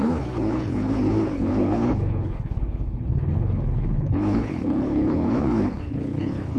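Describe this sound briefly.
Dirt bike engine revving up and down with the throttle as the bike rides a rough, muddy trail, heard from on the bike.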